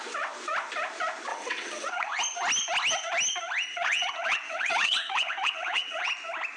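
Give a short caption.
Guinea pigs wheeking.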